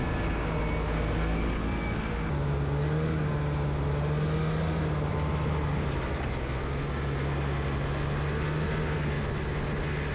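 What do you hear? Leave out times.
Kawasaki KRX1000 UTV's parallel-twin engine running under load while the machine drives on rubber snow tracks.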